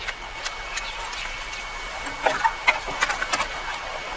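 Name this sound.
brush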